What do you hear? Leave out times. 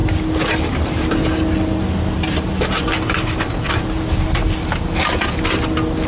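Foil-backed ceramic fabric insulation crinkling and crackling in irregular clicks as it is cut with scissors and handled around a metal vent pipe, over a steady low hum.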